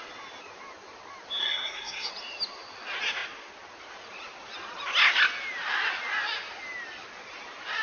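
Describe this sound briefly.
Wild songbirds calling and singing: a scattered string of short chirps, whistles and down-slurred notes from several birds, over a faint steady outdoor hiss.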